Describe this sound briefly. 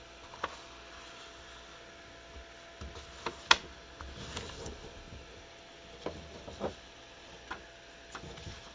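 A sheet of construction paper being handled and folded: faint rustling and sliding as it is lifted and pressed flat.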